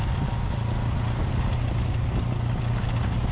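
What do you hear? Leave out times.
Motorcycle engine running steadily at cruising speed, heard from on the bike, with wind and road noise.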